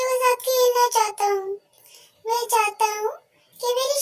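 A high, child-like voice singing in short held phrases, with brief pauses between them.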